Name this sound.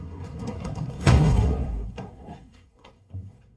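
elevator door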